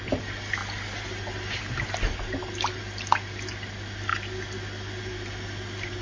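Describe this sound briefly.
Pot of lamb stomach pieces in liquid on a gas hob, simmering quietly.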